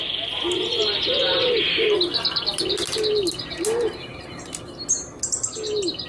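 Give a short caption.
Birds calling: a run of short, low, arched cooing notes, dove-like.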